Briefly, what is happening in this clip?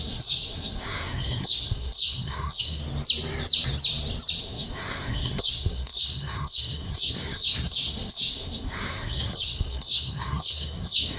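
Baby chicks peeping.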